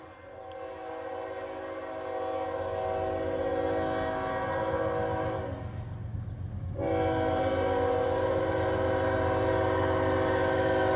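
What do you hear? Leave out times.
Diesel freight locomotive's air horn sounding as the train approaches a grade crossing, growing louder as it nears. It gives a long blast, breaks briefly.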